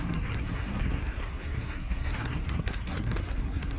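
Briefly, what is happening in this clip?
Trek mountain bike rattling and clattering as it rides fast over rocks, with tyre rumble and wind buffeting the camera microphone, and many sharp clicks throughout.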